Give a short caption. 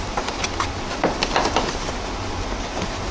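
Scattered sharp clicks and taps of plastic as a roof grab handle is worked at its clips in the headliner: about eight, spread irregularly.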